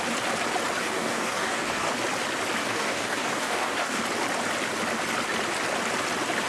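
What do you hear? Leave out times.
Stream water flowing: a steady, even rush with no breaks or changes.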